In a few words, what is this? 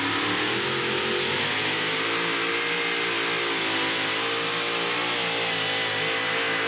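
tractor engine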